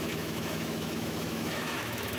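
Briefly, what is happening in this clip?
Small single-cylinder diesel engine running steadily under load, driving a forage chopper that is cutting corn stalks: a continuous loud engine drone mixed with the noise of the chopping, the engine note shifting slightly now and then as stalks are fed in.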